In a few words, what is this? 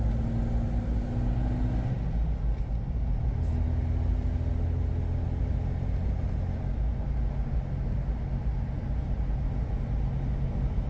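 car engine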